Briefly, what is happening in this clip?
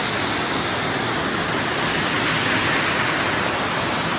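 Small woodland waterfall cascading over a rock ledge into a creek pool.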